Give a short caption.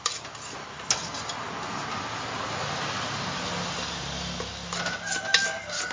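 Spatula scraping and scooping thick cookie batter around a stainless steel mixer bowl, with a few light clinks and knocks of the bowl.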